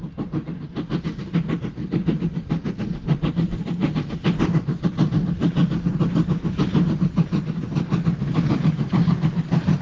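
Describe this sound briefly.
Three triple-headed Victorian Railways steam locomotives (D3 639, A2 986 and R761) hauling a passenger train, their rapid exhaust beats growing steadily louder as they approach and pass.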